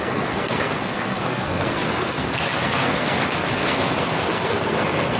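Osaka Monorail train running, a rubber-tyred straddle-beam monorail: a steady, even noise of the car in motion.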